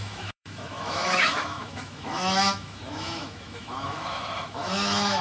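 Farmyard fowl calling several times with short, nasal, honk-like calls, the loudest about two seconds in and near the end. There are a couple of faint light clicks at the very start.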